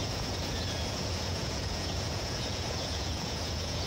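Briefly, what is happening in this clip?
Steady high-pitched drone of insects, with scattered short bird chirps over a faint low rumble.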